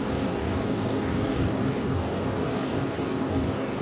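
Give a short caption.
Light aircraft in flight: the engine drones steadily under heavy wind rush on the microphone.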